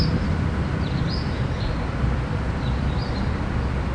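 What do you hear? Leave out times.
Outdoor ambience: birds chirping now and then over a steady low rumble of wind or distant traffic.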